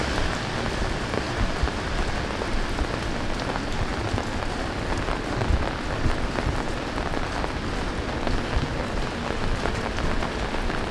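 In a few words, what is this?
rain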